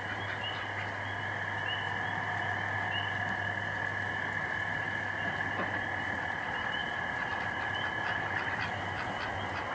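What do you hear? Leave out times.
A chorus of frogs calling: a dense, unbroken trilling with short high chirps repeating over it, above a steady low hum.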